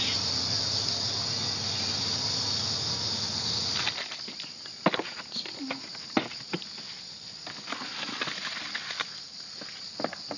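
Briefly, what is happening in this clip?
Insects droning steadily in a high pitch.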